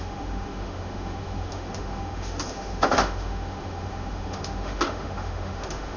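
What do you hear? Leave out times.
Scattered single clicks of a computer mouse and keyboard, about eight in all.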